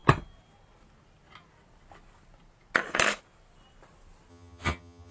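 Sharp metallic knocks and clinks as the metal body of a half-horsepower water pump motor is shifted and tapped on a workbench during reassembly. There are two knocks at the start, a quick cluster about two and a half seconds in, and several more near the end.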